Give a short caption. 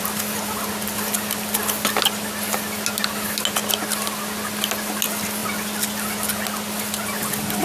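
Saltine crackers being handled and laid into a dish, giving scattered light taps and crinkles.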